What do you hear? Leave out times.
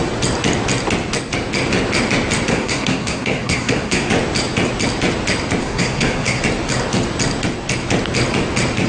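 A flamingo's feet stepping on a hard floor as it marches about.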